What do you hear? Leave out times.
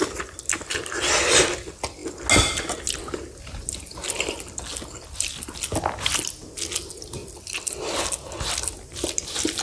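Close-miked chewing of a mouthful of rice and fried potato, heard as irregular clusters of short crunches.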